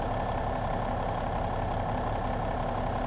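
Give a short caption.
1994 Cummins N14 Celect inline-six turbodiesel idling steadily at an even speed.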